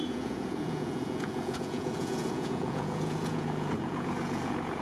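Off-road vehicle engine running at low revs, a steady loud drone.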